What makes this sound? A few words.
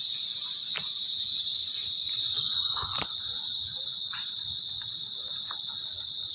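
insects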